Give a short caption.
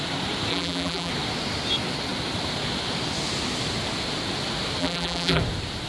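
Mountain waterfall rushing steadily as it cascades over rocks between snowbanks.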